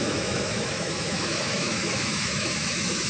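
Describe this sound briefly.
Canal water rushing through an open sluice gate: a loud, steady rush of turbulent water.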